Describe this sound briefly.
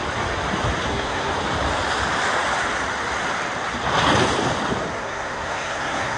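Sea waves washing against a rocky shore.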